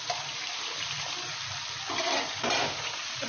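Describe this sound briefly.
Mutton, onions and spice powders sizzling in hot oil in an open pressure cooker, a steady frying hiss.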